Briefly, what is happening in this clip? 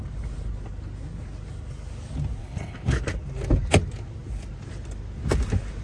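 Toyota Innova Crysta 2.4 diesel driving slowly over a rough, broken track: a steady low rumble with scattered knocks and thumps as it jolts over the bumps.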